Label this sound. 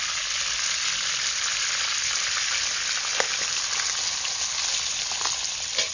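frying oil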